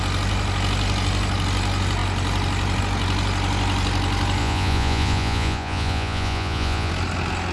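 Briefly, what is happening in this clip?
Powertrac Euro 55 Next tractor's diesel engine running steadily under load while pulling a tyne cultivator through soil.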